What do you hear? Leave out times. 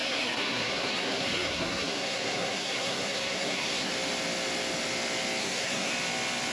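A couple of sharp knocks.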